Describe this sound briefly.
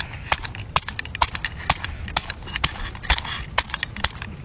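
Pestle pounding red chillies, garlic and salt in a stone mortar.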